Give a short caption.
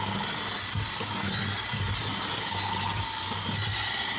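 Electric hand mixer running steadily, its beaters working through crumbly butter cookie dough, with scattered knocks against the bowl.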